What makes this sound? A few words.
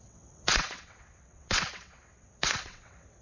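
rifle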